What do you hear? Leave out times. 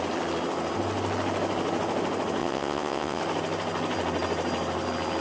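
Rescue helicopter's engine and rotor noise, a loud steady drone heard from on board while it hovers low over the sea.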